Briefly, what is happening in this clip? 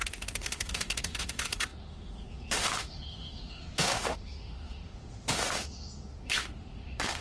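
Small shovel digging into sand.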